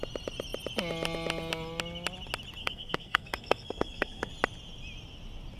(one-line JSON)
{"title": "United States Minor Outlying Islands - Laysan albatross dancing ...", "date": "2012-03-16 19:14:00", "description": "Laysan albatross dancing ... Sand Island ... Midway Atoll ... open lavaliers on mini tripod ... back ground noise and windblast ...", "latitude": "28.22", "longitude": "-177.38", "altitude": "9", "timezone": "GMT+1"}